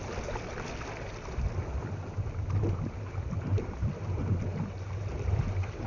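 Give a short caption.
Wind buffeting the microphone over water rushing and splashing along a small sailboat's hull while it sails.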